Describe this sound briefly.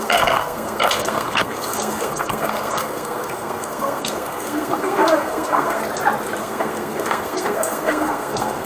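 Water running steadily through a floor drain during drain-clearing work, a constant rushing with a few light clicks.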